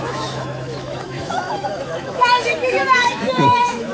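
A group of people talking and calling out over one another, with a loud, pitched voice shouting in the second half. A low steady hum stops about one and a half seconds in.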